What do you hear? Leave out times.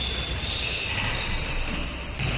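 Basketball game play on a hardwood gym floor: sneakers squeak in short high-pitched chirps while the ball bounces on the court.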